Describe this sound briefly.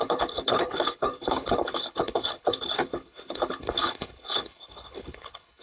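Hand work on metal inside a steel chassis rail: irregular scraping, clicks and knocks of tools and parts on steel.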